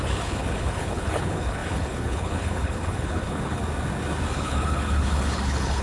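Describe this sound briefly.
Diesel locomotive approaching with its engine rumbling low and steady.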